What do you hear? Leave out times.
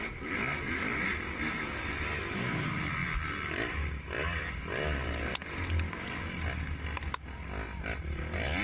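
Dirt bike engine heard from an onboard camera during a race. It revs up and down over and over as the throttle is worked through the jumps and turns, with a few sharp knocks along the way.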